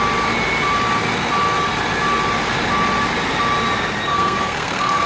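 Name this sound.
backup alarm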